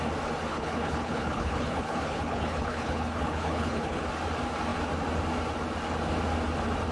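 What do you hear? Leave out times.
Electric fan's motor and blades running, with a steady low hum, their speed set by a home-built TRIAC phase-control speed controller.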